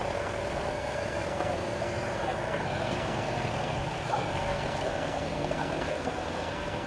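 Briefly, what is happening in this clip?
Motor boat's engine running steadily, an even drone that holds the same level throughout.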